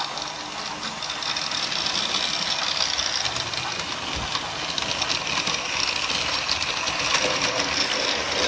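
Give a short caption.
HO-scale model trains running: small electric motors whirring and metal wheels rattling on the track.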